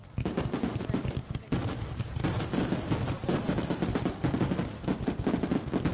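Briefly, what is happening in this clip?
Aerial fireworks in a dense, rapid barrage.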